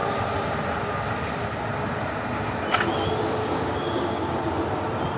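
Steady rumble of an NJ Transit push-pull train, electric locomotive at the rear, as it moves away down the track, with one sharp click about two and a half seconds in.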